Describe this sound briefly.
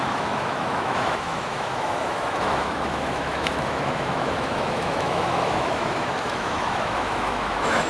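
Ferrari 458 Spyder's V8 running at idle under a steady hiss.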